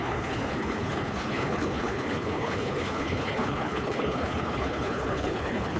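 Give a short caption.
A Düwag articulated tram passing close by on street track.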